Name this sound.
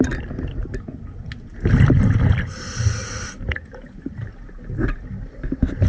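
scuba bubbles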